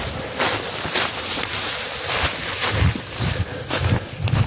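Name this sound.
footsteps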